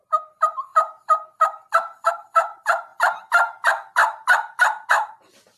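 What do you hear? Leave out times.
Turkey call imitating a hen's yelping: about two dozen short two-note yelps that start soft and widely spaced.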